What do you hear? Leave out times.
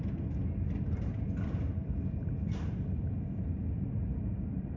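Steady low rumble of a Boeing 777's jet engines running as the airliner is pushed back from the gate.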